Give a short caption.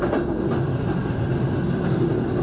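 Passenger train running along the track, a steady rumble of wheels on rails.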